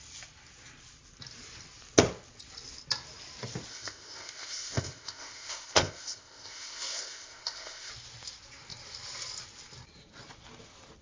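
Hands kneading and squeezing ground meat in a stainless steel mixing bowl: soft wet squishing, with a few sharp knocks of hands and meat against the metal bowl, the loudest about two and five and a half seconds in.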